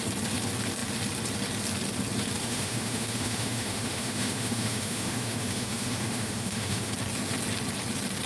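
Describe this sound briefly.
Pieces of mayao fish frying in a little oil in a nonstick wok, a steady sizzle.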